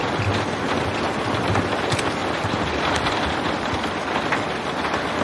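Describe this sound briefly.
Steady rain against window glass: a continuous hiss with scattered sharper drop ticks, and a low rumble that swells now and then underneath.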